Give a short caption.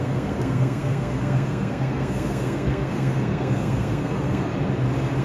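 New York City subway train running on the track at a station platform.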